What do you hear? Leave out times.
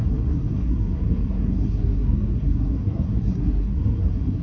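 Steady cabin noise of a Boeing 737-800 on approach: a low, even rumble of airflow and the CFM56 turbofan engines, with a faint high whine above it.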